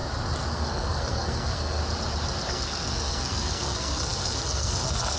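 Outdoor summer ambience: a steady low rumble under a high, pulsing insect buzz that grows stronger in the second half, with a few faint ticks.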